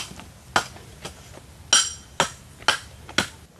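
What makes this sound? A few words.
hoe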